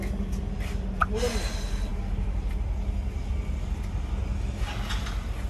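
Steady low hum and rumble of a car idling, heard from inside the cabin, with a brief faint sound about a second in.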